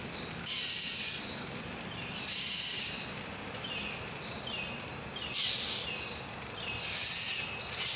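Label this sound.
mockingbird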